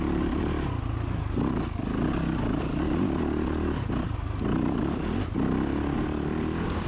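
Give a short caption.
Dirt bike engine running under load, its pitch rising and falling with the throttle, with a few short dips along the way.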